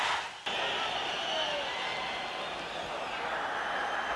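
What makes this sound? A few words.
boxing bell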